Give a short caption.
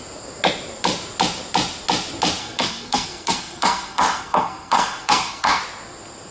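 Hammer nailing rough wooden slabs to a wooden post.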